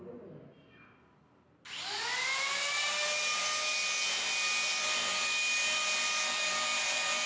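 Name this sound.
power tool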